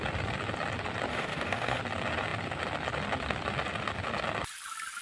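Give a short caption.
Heavy rain hissing steadily on the pond surface.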